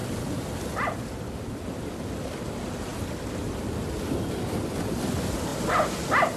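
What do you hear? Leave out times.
Surf washing steadily on a beach, with a small dog barking.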